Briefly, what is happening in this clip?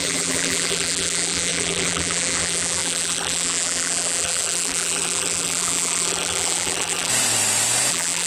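International 1466 tractor's turbocharged six-cylinder diesel running flat out while pulling a tractor-pull sled. It is loud and steady.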